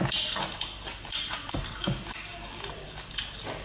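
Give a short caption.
Close-up eating sounds of sea snails.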